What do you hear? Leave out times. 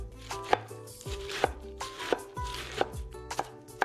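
Chinese cleaver chopping cabbage into shreds on a wooden cutting board.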